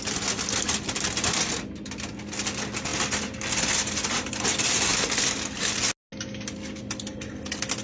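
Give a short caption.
Aluminium foil crinkling and crackling as it is handled and peeled back from a baking tray, in a dense run of sharp crackles over a steady low hum.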